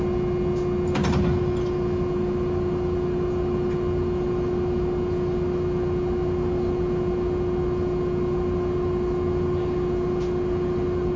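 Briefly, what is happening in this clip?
Hankai Tramway Type 701 tram heard from on board, standing still with a steady hum and one constant tone from its equipment.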